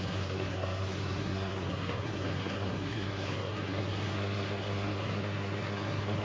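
KTM 1290 Super Duke GT's 1301 cc V-twin engine running at a steady pitch, neither revving up nor dropping, with a steady hiss over it.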